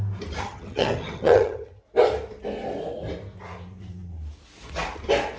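Rottweiler growling low, with several short, loud barks breaking in.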